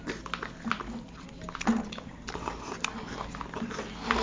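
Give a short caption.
People eating ice cream: irregular sharp clicks and scrapes of spoons against small plastic ice cream cups and tubs, mixed with lip smacks and slurping mouth sounds.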